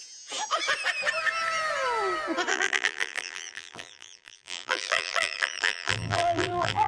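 Several people laughing and giggling in high voices, mixed with bits of chatter.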